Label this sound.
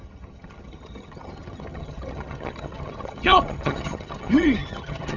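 horse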